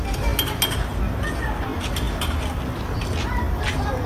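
Outdoor street ambience: a low steady rumble with faint distant voices and a scattering of light, sharp clicks.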